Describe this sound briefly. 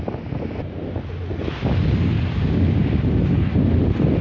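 Wind buffeting the microphone over the wash of the sea and a boat engine's steady low hum.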